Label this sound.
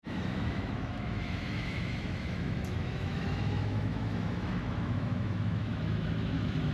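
motorcycle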